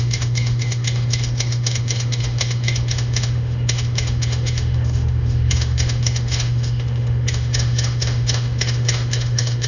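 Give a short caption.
Steady low hum of an oven preheating at 450.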